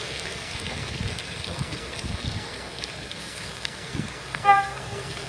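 Open-air ambience with a steady hiss and irregular low thumps. Near the end comes a single horn-like toot lasting about a second.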